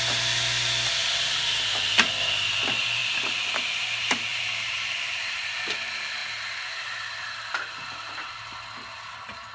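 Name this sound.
radial arm saw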